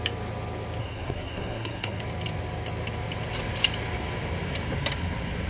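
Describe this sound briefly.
Scattered light metallic clicks and clinks of hands and tools working at bolts and fittings on a car's transmission, over a steady low hum.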